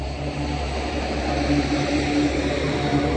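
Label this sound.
engine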